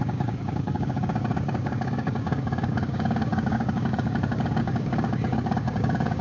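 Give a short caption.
Race-tuned four-stroke motorcycle engine running at a fast, steady idle, its note slowly climbing.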